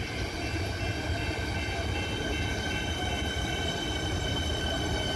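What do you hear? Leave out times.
Siemens Nexas electric multiple unit pulling into the platform and slowing.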